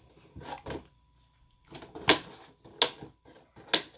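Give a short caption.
Clear plastic clamshell food container crackling and clicking as it is handled and opened and a croissant is taken out: a string of sharp crackles.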